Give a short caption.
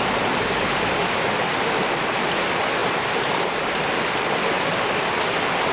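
Shallow river rapids rushing steadily over and between rocks and boulders: an even, unbroken rush of whitewater.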